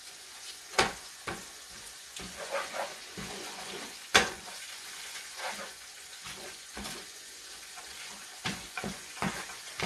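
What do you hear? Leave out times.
Wooden spatula stirring and scraping chopped vegetables in a skillet, with irregular sharp taps against the pan over a faint sizzle as they cook down and soften.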